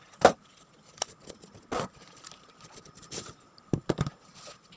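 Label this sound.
packaging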